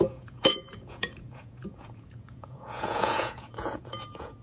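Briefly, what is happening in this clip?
A person chewing a mouthful of salad close to the microphone, with irregular sharp crunches as the greens are bitten and chewed.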